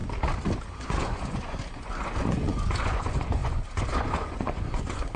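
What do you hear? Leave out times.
Downhill mountain bike ridden fast over rough trail: a steady clatter of knocks and rattles from the bike as it hits bumps, over a low rumble of tyres and rushing air.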